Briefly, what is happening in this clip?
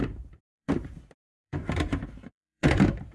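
Hard plastic parts of a Hasbro Black Series Darth Vader helmet knocking and clunking against each other in a string of separate knocks, as the pieces are worked together to find where their magnets seat.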